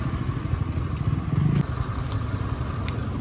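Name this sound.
motorcycle engine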